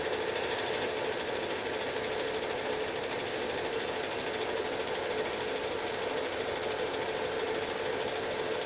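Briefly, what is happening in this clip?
Cine film projector running: a steady, fast mechanical rattle with a constant hum underneath.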